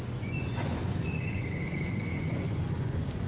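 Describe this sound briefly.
A bird calling several times, with short calls.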